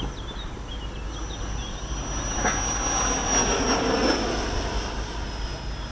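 A 64 mm, 12-blade electric ducted fan on a brushless motor, powering a radio-controlled Mirage jet, whining as the model flies past. About two and a half seconds in it grows louder with a rushing of air, and the high whine drops slightly in pitch as it goes by.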